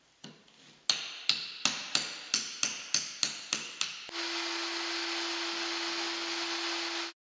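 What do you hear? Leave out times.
Hammer striking a nail set to countersink nails into wooden floorboards: three separate strikes.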